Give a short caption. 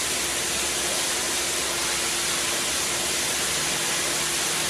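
Compact street sweeper running, its engine humming while the rotating side brush scrubs along the kerb with a steady hiss.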